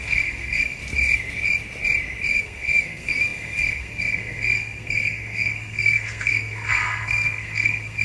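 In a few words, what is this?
cricket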